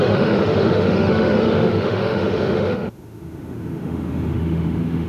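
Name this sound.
aircraft engine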